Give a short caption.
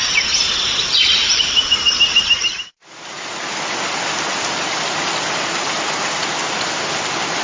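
Forest ambience: birds chirping and trilling over a steady hiss.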